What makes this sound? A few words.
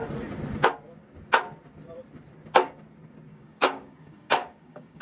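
hammer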